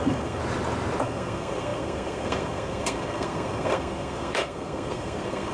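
Scattered small plastic clicks and taps as a toy quadcopter and its plastic radio controller are handled, about seven in all, the loudest a sharp click about four seconds in.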